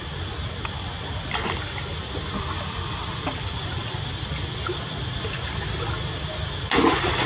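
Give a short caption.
Macaques splashing as they swim and play in a shallow pool.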